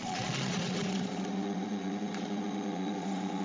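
Electric sewing machine running steadily, a constant hum with a few irregular light clicks, stitching leather onto a fur dummy.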